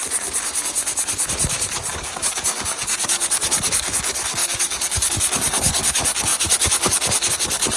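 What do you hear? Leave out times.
Leather of a ZETT first baseman's mitt being rubbed and buffed, working in freshly applied conditioner on dry leather.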